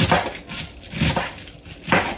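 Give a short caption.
Kitchen knife chopping cabbage on a plastic cutting board.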